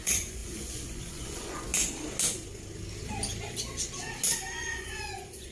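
Hammer knocking nails into a scrap-wood and bamboo frame: six sharp blows at uneven intervals. A short animal call sounds about four and a half seconds in.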